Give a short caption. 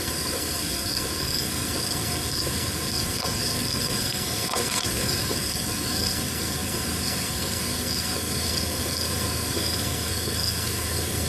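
Night insects chirping in a steady, evenly pulsing high-pitched trill, broken by a few sharp clicks.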